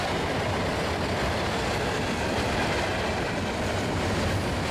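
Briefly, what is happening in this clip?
Freight train cars (covered hoppers, tank cars and boxcars) rolling past at close range: a steady rumble and clatter of steel wheels on the rails, with a few faint clicks.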